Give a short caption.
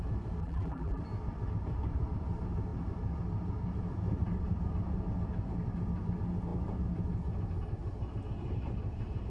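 Keifuku Randen tram car 631 running along the Kitano Line, heard on board: a steady low rumble from wheels and running gear, with a motor hum that swells and fades now and then.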